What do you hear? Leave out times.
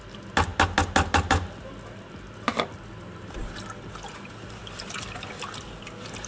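A hand stirring and sloshing warm water in a plastic bucket to dissolve dry wine yeast.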